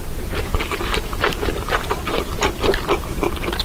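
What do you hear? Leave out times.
Close-miked chewing and wet mouth sounds of a person eating sukiyaki and rice: quiet.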